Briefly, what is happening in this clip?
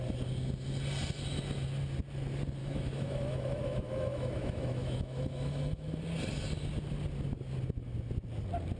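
Mitsubishi Lancer Evolution VIII's turbocharged 2.0-litre inline-four engine heard from inside the cabin, pulling at a steady pitch.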